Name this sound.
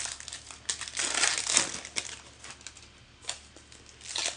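card pack wrapper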